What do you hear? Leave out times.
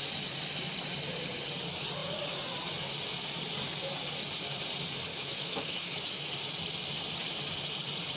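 Liver and spice masala sizzling steadily in a frying pan on the stove.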